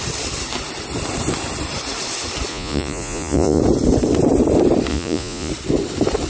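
Handheld Panda Magic Fire firework fountain burning with a steady hiss as it sprays sparks. Wind buffets the microphone in gusts, most strongly about three and a half seconds in.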